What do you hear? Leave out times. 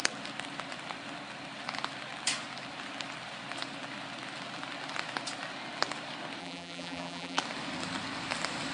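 Light rain pattering.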